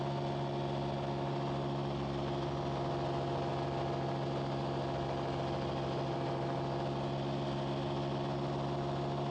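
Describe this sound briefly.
A vehicle engine running at a constant speed: a steady drone whose pitch does not change.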